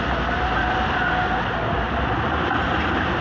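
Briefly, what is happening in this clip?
Melbourne A-class tram rolling through a turn at an intersection.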